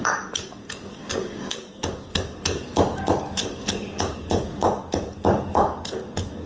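Stone pestle pounding dried chilies, garlic and shallots into a chili paste in a stone mortar: sharp, regular knocks, about three a second.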